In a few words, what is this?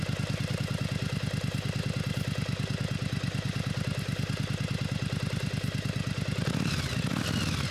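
motorcycle engine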